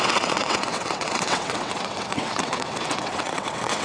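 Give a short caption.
Water-soaked wood-fibre tinder crackling and sizzling under a lighter flame, with many small pops.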